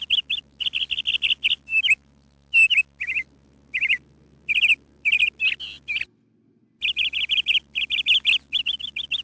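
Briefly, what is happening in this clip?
Small songbird chirping.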